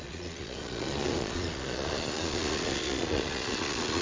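BNSF double-stack intermodal train's well cars rolling past: a steady rumble of steel wheels on the rails.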